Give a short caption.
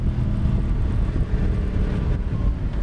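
Yamaha MT-10's crossplane inline-four running through an Akrapovic slip-on exhaust, heard from the back of the moving bike. It cruises with small throttle changes.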